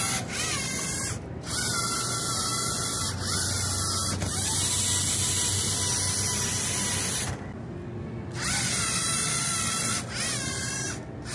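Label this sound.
robot motor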